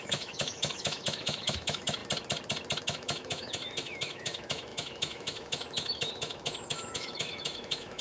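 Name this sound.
model engine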